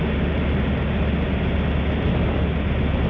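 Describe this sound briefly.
Robin HR200 light aircraft in flight.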